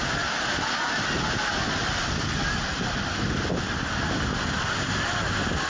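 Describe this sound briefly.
Steady wash of small waves breaking on a sandy beach, with wind buffeting the phone's microphone and faint voices of beachgoers.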